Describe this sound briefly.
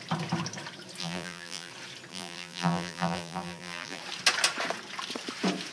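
Hands scrubbing a standard poodle's wet, shampoo-lathered coat in a bathing tub: irregular wet squishing and splashing, with dripping water.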